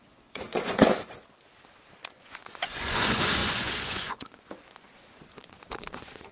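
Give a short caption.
Charcoal grill crackling and sizzling, with a steady fine crackle throughout.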